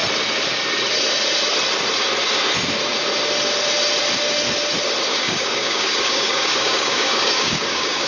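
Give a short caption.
Evolution S380CPS 15-inch dry-cut metal chop saw with a carbide-tipped blade cutting steadily through the flat web of a steel channel, a loud continuous cutting noise. The saw is working harder here because the flat portion presents more width to the blade at once, but it does not struggle.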